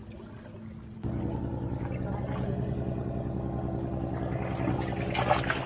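Steady low engine hum, growing louder about a second in and holding steady, with a brief rustle near the end.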